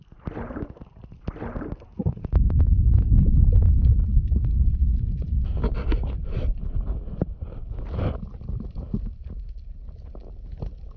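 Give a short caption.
Muffled underwater sound picked up by a diver's action camera.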